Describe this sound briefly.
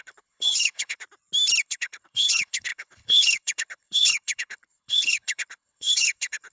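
Grey francolin calling.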